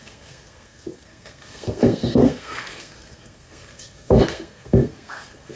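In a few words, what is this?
cheese press board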